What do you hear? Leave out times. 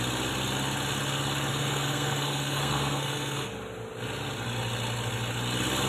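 Diesel engines of an off-road pickup and the loaded Mitsubishi Canter truck it is towing, running hard under load as they labour through deep mud.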